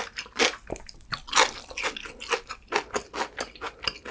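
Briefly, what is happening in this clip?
A person chewing and crunching food close to the microphone: a steady run of small wet mouth clicks and smacks, with louder stretches of crunching a few times.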